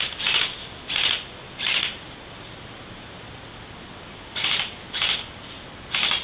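Airsoft rifle firing short, rattling bursts: four in quick succession, then after a pause of about two seconds three more.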